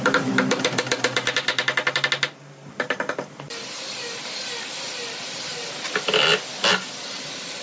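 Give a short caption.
Hardware being fitted to a wooden cradle.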